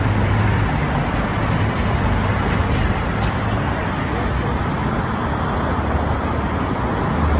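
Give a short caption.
City street traffic.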